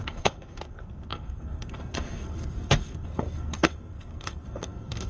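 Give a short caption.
Aggressive inline skates rolling on concrete under a low rumble, with a string of sharp clacks and knocks as the hard skate frames and wheels strike the ground.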